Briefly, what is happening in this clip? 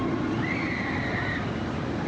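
Banshee, a Bolliger & Mabillard inverted steel roller coaster, with its train running loudly along the track in a steady rumble.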